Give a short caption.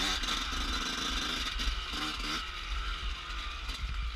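Dirt bike engine running hard, its revs rising and falling again and again as the rider accelerates and backs off, with a steady deep wind rumble on the camera's microphone.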